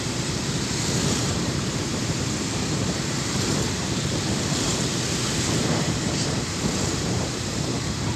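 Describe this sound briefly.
Steady road noise from riding a motorcycle through town traffic: engine and traffic mixed into one continuous rush.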